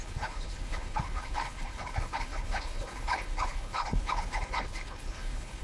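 An animal calling in a quick run of short, high chirps, about three a second, that stops about five seconds in. A few soft low thumps sound alongside.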